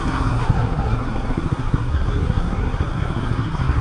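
Bajaj Pulsar NS200's single-cylinder engine running steadily at low speed, a fast, even pulsing.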